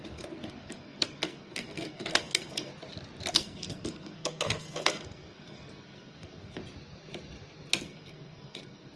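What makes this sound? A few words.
printer parts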